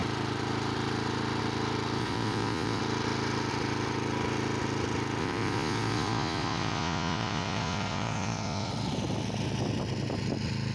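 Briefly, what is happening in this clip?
Honda GX340 single-cylinder four-stroke petrol engine of a Bertolini 413S two-wheel tractor running steadily, driving a hammer flail mower attachment through dry grass.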